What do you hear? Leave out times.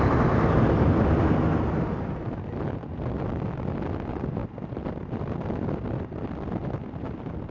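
Road noise heard from inside a moving vehicle: its engine hums steadily under the rush of tyres and air.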